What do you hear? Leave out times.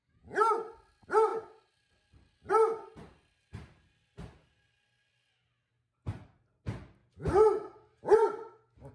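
Basset hound barking repeatedly at a robot floor mop, deep barks mostly in pairs.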